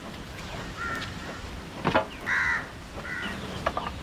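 A bird's short, harsh calls, repeated about four times at roughly one-second intervals, with a single sharp knock about two seconds in.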